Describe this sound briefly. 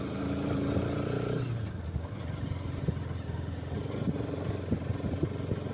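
Motorcycle engine running while the bike is ridden over a rough dirt track, the revs rising and falling with the throttle, with frequent knocks and rattles from the bumps.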